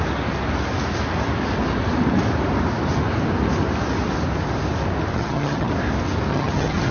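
Footsteps at a walking pace, a faint scuff or tick roughly every second, over a steady outdoor background hiss.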